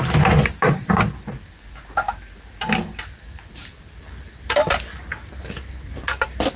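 A scatter of light knocks and clunks, a plastic water jerrycan and bowl being handled, with a cluster about half a second in and another near the middle.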